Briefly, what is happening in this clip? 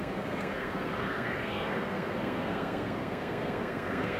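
Jet airliner engines, a loud steady rush of engine noise with faint shifting sweeps in its upper range.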